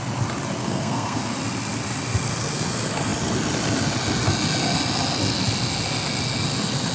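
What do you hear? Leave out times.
Model steam locomotive (Fleischmann BR 41) running along the layout track with its coal train.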